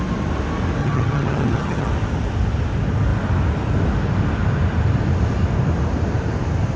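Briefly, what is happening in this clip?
Jet airliner engines spooling up.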